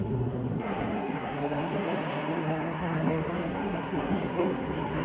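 Electric commuter train running on the line: a rumble of wheels on rail with a steady low motor hum. The sound changes abruptly about half a second in.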